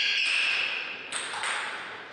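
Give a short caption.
Table tennis rally: the celluloid ball clicks sharply off the bats and the table in quick succession, each hit with a short ringing tail.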